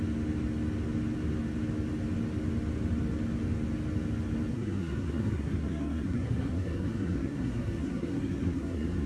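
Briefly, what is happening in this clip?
Jet airliner's engines heard from inside the cabin while climbing out after takeoff: a loud, steady drone with a strong low hum of two steady tones over a rumble.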